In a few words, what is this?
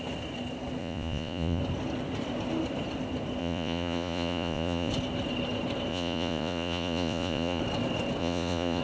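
train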